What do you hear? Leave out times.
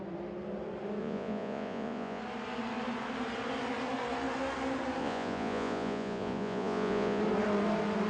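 A pack of dirt-track mini stock race cars running together, several engines droning at once with their notes rising and falling.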